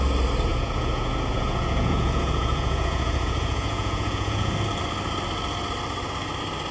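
A steady low motor rumble in the background, which eases off a little past halfway through.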